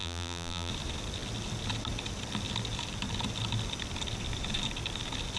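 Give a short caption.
A squirrel feeding on sunflower seeds in frozen snow right beside the microphone: faint, irregular small clicks and crunches of husks and icy snow.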